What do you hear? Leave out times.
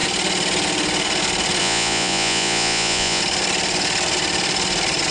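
Benchtop metal lathe running steadily with a motor hum, its tool taking light cuts on a spinning yellowheart blank.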